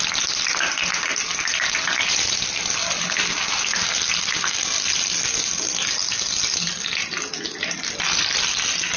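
Batter-coated green chillies (mirchi bajji) deep-frying in hot oil: a steady, dense sizzle full of fine crackles. It starts suddenly, eases slightly about seven and a half seconds in, then picks up again.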